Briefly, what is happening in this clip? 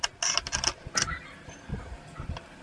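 Small hard plastic assembly-puzzle pieces clicking and tapping as they are handled and set down on a desk.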